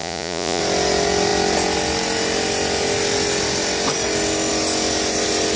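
Motor of a paint-spraying rig, the air supply for a hose-fed spray gun, running steadily: a constant hum with several held tones under an even hiss.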